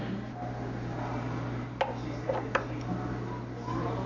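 Small metal parts clicking and knocking as a stepper motor is fitted onto a Sherline mill, with three sharp clicks in the second half over a steady low hum.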